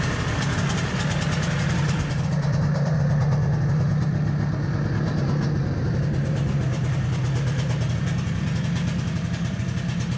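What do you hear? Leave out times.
Yamaha Bravo snowmobile's single-cylinder two-stroke engine idling steadily.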